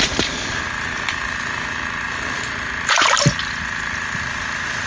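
A small northern pike dropped back into a hole in the ice: one short splash about two and a half seconds in, after a couple of faint handling clicks near the start.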